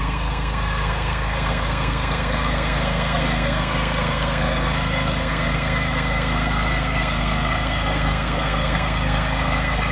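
Riding lawn mower engine running steadily at a constant speed.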